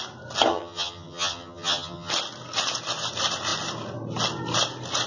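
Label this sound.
potato chips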